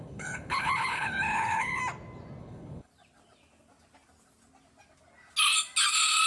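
Two roosters crowing one after the other: a full cock-a-doodle-doo about half a second in, then a second, louder crow from a different rooster near the end.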